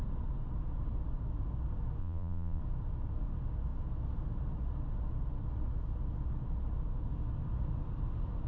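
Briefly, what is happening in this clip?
Steady low rumble of a car driving at road speed: engine and tyre noise on asphalt.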